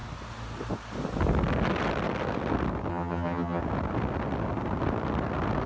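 Pentair UltraTemp HC140 pool heat pump running with a steady low hum. From about a second in, the fan's discharge air blows across the microphone as a loud, rough, buffeting rush.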